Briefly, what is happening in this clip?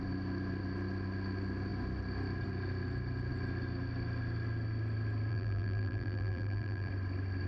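1998 Triumph Sprint 900's three-cylinder engine running at road speed.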